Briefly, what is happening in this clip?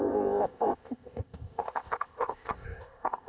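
Chicken clucking in short repeated calls while it is held and restrained for wing clipping.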